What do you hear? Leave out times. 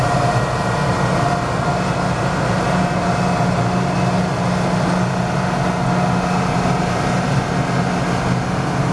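Historic passenger train cars rolling slowly past at close range: a steady, even rumble and hum with a thin steady tone above it and no sharp knocks.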